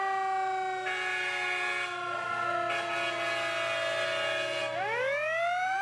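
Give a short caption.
Sirens of several passing fire trucks wailing and overlapping.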